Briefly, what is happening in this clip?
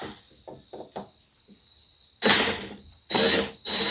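Cordless drill-driver running on screws.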